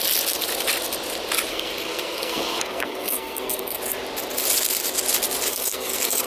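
Dry dead aeonium leaves crackling and rustling as gloved hands pull them out from under the rosettes, in irregular bursts that get busier in the second half, with one sharp click about two and a half seconds in.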